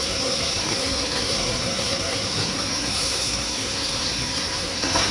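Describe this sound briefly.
Steady drone of running factory machinery.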